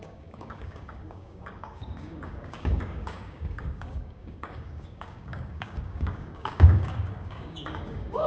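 Table tennis rally: the ball clicks off the bats and the table in a run of sharp ticks, with more clicks from other tables in the hall. A heavy thud comes about seven seconds in, and a short shout follows near the end of the rally.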